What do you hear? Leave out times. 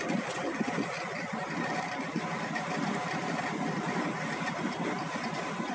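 A river boat's engine running steadily underway.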